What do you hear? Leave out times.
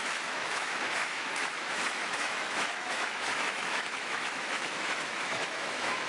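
Crowd applauding a point just played, a dense, steady clapping of many hands with scattered sharper claps standing out.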